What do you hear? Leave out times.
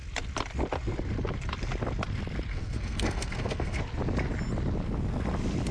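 Wind rumbling on the microphone and mountain-bike tyres and frame rattling over a gravel singletrack, with many small clicks and knocks from stones.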